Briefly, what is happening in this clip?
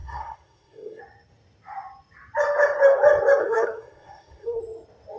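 Shelter dogs barking in the kennels: scattered single barks.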